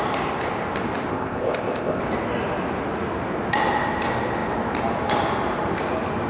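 Plastic pickleballs being struck by paddles and bouncing on a hard gym floor. The sharp, hollow knocks come irregularly, a dozen or more, and a few louder ones ring briefly. Behind them runs a steady murmur of voices.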